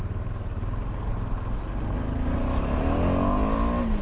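KTM 390 Adventure's single-cylinder engine pulling under way, with a heavy low rumble of riding noise; its pitch climbs from about two seconds in, then drops sharply near the end.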